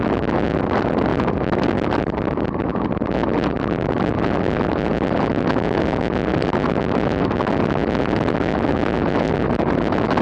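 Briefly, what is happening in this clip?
Steady rush of wind buffeting the camera microphone at about 30 mph, mixed with tyre noise on the road surface.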